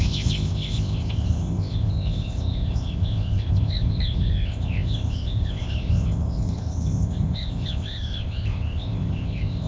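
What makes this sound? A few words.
birds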